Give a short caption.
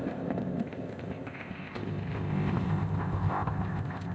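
Explosion of a crashed light plane: a long, rumbling fireball blast with a few crackles, slowly dying away.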